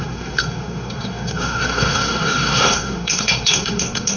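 Chopsticks and tableware clinking against bowls, a quick run of sharp clinks starting about three seconds in. A swelling rush of noise comes just before the clinks.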